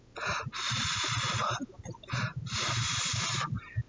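Someone blowing on a freshly brushed top coat to dry it faster: a short puff, then a longer blow of about a second, done twice.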